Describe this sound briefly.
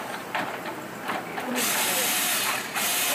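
A child's toy power tool clicking and ratcheting against the plastic housing of a baby swing.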